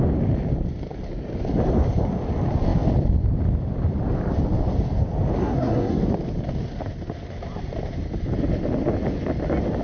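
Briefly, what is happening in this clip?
Wind rushing over the camera's microphone during a downhill ski run, swelling and easing with speed, over the hiss of skis sliding on the snow.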